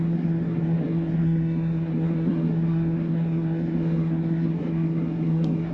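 Sailing catamaran's inboard engine running steadily at cruising revs, a constant low drone, over a wash of water and wind noise as the boat crosses speedboat wakes.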